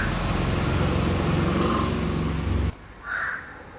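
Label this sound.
bird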